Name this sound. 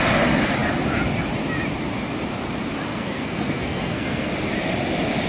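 ocean waves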